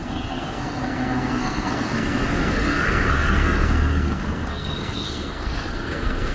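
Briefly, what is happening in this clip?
Road traffic: motor vehicles, among them motorcycles and auto-rickshaws, passing one after another, each swelling and fading.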